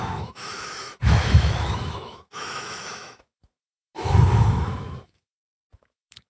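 A man breathing deeply and hard into a close microphone, three loud breaths with quieter ones between: filling his lungs before saying a word as many times as he can in one breath.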